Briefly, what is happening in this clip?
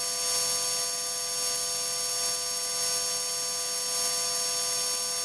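High-speed electric motor spindle running on a test rig with a steady whine of several tones over a loud rushing hiss.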